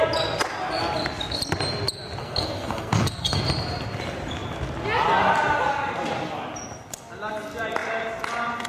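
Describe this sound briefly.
Court noise of an indoor ultimate frisbee game in an echoing sports hall: players' shouts and calls, with trainers squeaking and footsteps on the wooden floor.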